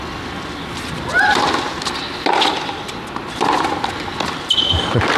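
Tennis rally on a hard court: four sharp racket strikes on the ball, about a second apart. Then crowd applause swells and is loudest near the end as the point finishes.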